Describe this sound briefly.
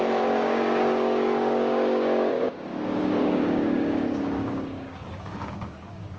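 Two supercharged AA/gas drag cars idle loudly at the starting line.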